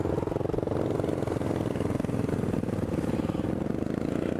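Suzuki DR650's single-cylinder engine running hard as the bike pulls away and accelerates, with a steady throbbing note and rumble from riding.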